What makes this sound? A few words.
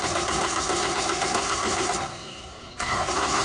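car engine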